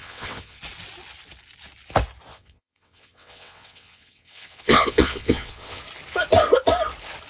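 Bubble wrap crinkling softly as hands handle a wrapped parcel, with a single sharp click about two seconds in. From about four and a half seconds in, a woman coughs several times.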